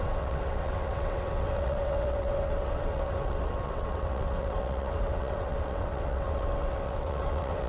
Hangar à Bananes, Boulevard des Antilles, Nantes, France - A compact street sweeper is cleaning the Ground, Hangar A Bananes, Nantes